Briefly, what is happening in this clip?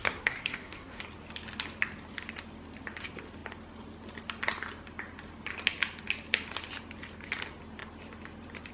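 A spoon scraping and tapping wet cat food out of a pouch into a glass cat bowl, with soft crinkles from the pouch.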